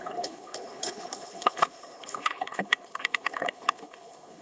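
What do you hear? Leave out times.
Underwater sound picked up by a diving camera: a steady muffled water wash with slow swells.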